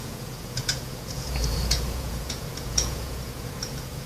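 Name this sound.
plastic container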